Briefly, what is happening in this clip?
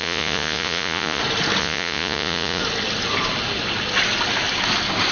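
Steady hiss of water and wind on open water.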